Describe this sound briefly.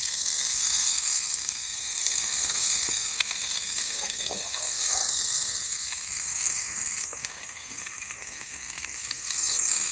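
Thick marbled steak sizzling on a hot iron griddle plate over a wood fire: a steady, rain-like hiss.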